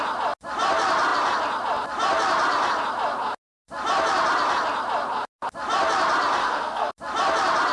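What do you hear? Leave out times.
A group of people laughing mockingly, in a rapid string of about eleven short laughter clips, each cut off abruptly by a brief dead silence before the next begins.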